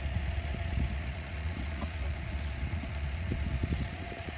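Wind buffeting the microphone: a continuous low rumble that swells in irregular gusts, easing a little near the end.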